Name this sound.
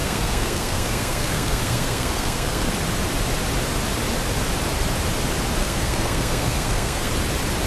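recording noise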